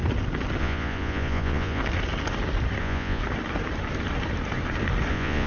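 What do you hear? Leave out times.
Mountain bike tyres rolling and crackling over a loose, stony track, with the bike's rattle and a few sharp clicks. A steady rumble of wind on the camera microphone runs under it.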